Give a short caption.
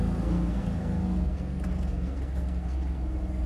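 Farm tractor engine running steadily, heard from inside a cab.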